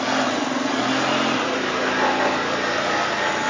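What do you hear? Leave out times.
Jigsaw cutting through a softwood board, its motor running steadily.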